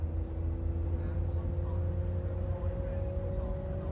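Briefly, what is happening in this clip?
Inside a moving Optare Versa single-deck bus: low engine and road rumble with a steady drivetrain whine.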